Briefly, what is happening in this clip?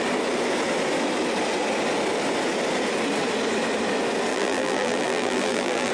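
Freight train of open coal wagons rolling past close by, a steady loud noise of wheels on rails.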